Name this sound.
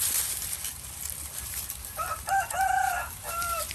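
rooster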